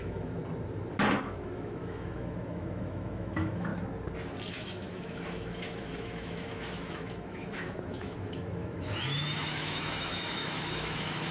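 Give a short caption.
Train lavatory faucet running into a stainless-grey sink over the steady rumble of the moving railcar.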